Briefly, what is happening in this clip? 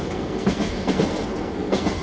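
Russian passenger train carriage running on jointed track, heard from inside: a steady rumble and hum with the wheels knocking in repeated clickety-clack clusters as they cross the rail joints.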